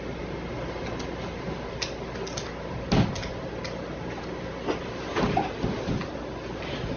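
A single sharp thump about two and a half seconds in, then soft rustling of bedding and a few small knocks as someone climbs onto a bed.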